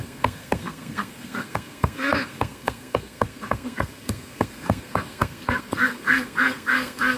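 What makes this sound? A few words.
knocking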